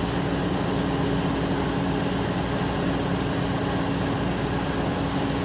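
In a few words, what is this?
truck engine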